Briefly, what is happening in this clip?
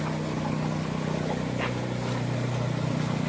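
Steady rush of flood water overflowing a pond, under a low steady hum that fades in the later part, with a few faint ticks.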